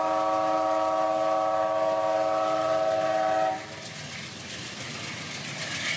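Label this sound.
train horn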